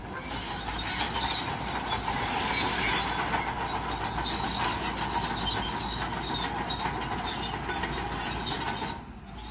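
Crawler bulldozer at work: engine running under load with the steel tracks clanking and squealing, a steady dense mechanical noise that briefly drops a little after nine seconds.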